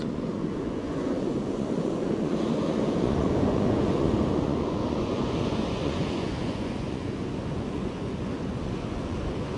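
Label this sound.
ocean waves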